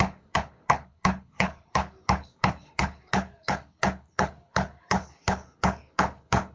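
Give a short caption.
Wood mallet tapping a carving gouge, driving it through the wood in short cuts along a curved groove.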